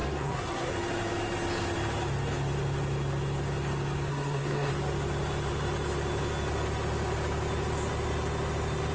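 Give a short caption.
Cummins L10 diesel engine of a Leyland Olympian double-decker bus running, heard from inside the passenger saloon.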